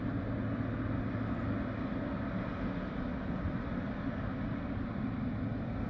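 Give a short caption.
Boeing 777 freighter's twin jet engines running at taxi power, a steady jet rumble and rush.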